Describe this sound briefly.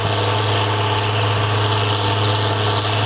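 International 886 tractor's six-cylinder diesel engine running steadily under load while pulling a disk harrow through sod. It grows gradually louder as the tractor comes closer.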